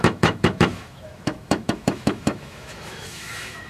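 Fingertip tapping on the glass dial face of a console set, showing that it is glass: two quick runs of about six light taps each.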